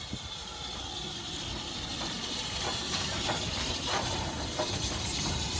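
BR Standard Class 4 4-6-0 steam locomotive No. 75014 'Braveheart' running slowly past at close range. Steam hisses, getting louder as it nears, with a few clanks from the wheels and motion around the middle.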